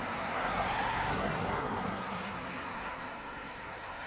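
A motor vehicle passing by, its engine and road noise swelling about a second in and then fading away.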